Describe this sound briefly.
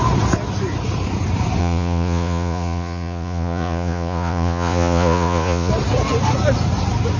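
Gas go-kart engines running as karts climb a steep ramp, a steady mechanical hum, with people talking nearby.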